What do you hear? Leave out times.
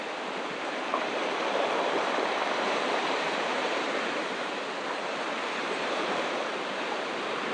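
Ocean surf washing onto a beach.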